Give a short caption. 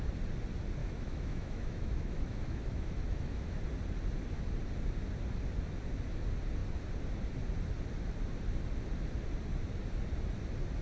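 A steady, loud rushing noise, heaviest in the low end, with no clear tone or beat.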